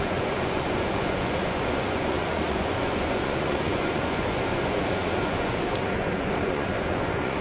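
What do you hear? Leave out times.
Steady hiss and hum of a Shinkansen station platform beside a stopped W7 series train.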